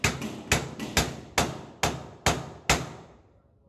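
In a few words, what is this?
hammer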